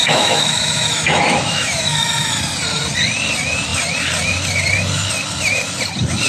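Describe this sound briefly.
Small cordless battery drill boring into hard jackfruit tree root wood, the motor whining steadily under load while the pitch wavers as the bit bites.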